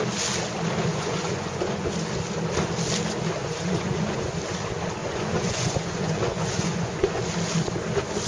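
Wind buffeting the microphone, swelling in gusts, over a steady low hum.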